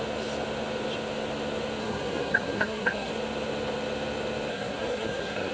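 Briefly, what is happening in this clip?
Steady flight-deck noise of an Airbus A319 in flight: airflow with a constant hum.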